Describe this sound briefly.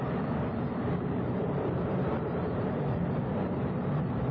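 Boeing 727-200 freighter's three Pratt & Whitney JT8D turbofans at takeoff power during the takeoff roll: loud, steady jet noise that holds level throughout.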